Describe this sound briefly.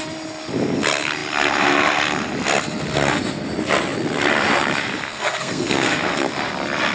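Electric RC helicopter's main rotor on Zeal Energy blades whooshing in flight, swelling and fading in loudness as it manoeuvres, with a thin high whine running under it.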